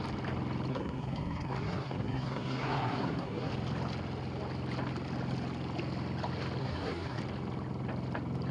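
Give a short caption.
A boat underway at sea: a steady low hum with water washing past the hull and wind on the microphone.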